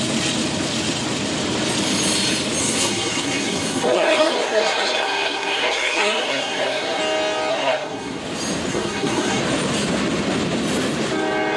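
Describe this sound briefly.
GE C44-9W diesel locomotive's multi-note horn sounding about five long blasts at a grade crossing. Under and between the blasts comes the rumble of the locomotive and freight cars rolling past with clickety-clack over the rail joints.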